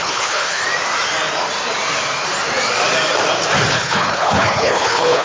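Several electric RC off-road buggies racing together, their motors whining up and down in pitch as they speed up and slow down, over a haze of tyre noise. A few low thumps come about three and a half to four and a half seconds in.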